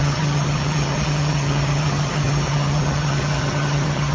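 Steady din of a ship's engine-room machinery running, with a constant low hum under an even wash of mechanical noise.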